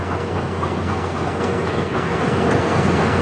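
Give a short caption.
Stainless-steel passenger coaches rolling past, their wheels clicking over rail joints above a steady rumble of wheels on rail.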